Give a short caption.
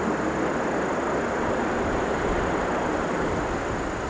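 Jet engine noise from a Boeing 737-500's CFM56 turbofans as the airliner rolls out after landing on a wet runway.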